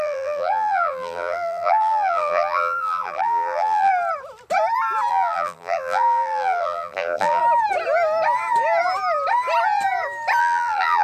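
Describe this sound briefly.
A group of pups howling together: many short, overlapping howls that rise and fall, growing into a dense chorus.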